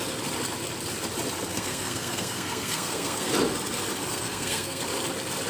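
Concrete boom pump truck running steadily as concrete is pumped out through the hose, with a heavier thud about two-thirds of the way through as a pulse of concrete is pushed through.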